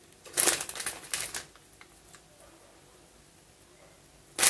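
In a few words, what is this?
plastic bag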